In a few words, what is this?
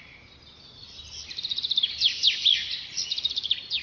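bird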